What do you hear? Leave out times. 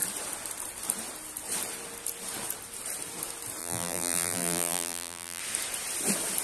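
Steady hiss of rain.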